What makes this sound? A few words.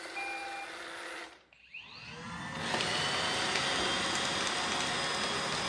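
robot vacuum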